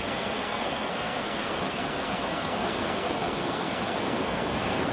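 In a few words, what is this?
ocean waves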